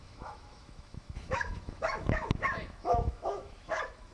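A small dog barking repeatedly in short, sharp barks, about two a second, starting about a second in, with a faint bark just before.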